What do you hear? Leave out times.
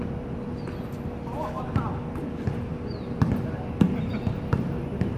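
A basketball bouncing on an outdoor hard court during a game.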